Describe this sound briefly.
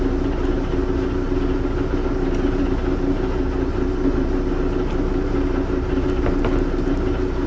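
Fishing boat's engine running steadily while trolling, an even drone with a constant low hum that does not change.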